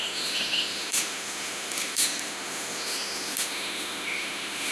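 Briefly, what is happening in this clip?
Birds chirping over a steady outdoor hiss.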